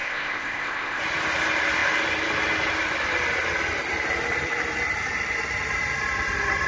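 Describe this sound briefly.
Angle grinder running steadily under load, grinding down a small steel ball held in an old gear to make it smaller.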